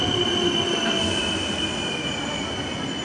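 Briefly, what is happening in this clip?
ŁKA electric multiple unit arriving at a platform and slowing: a high steady squeal with motor whines falling in pitch as it slows.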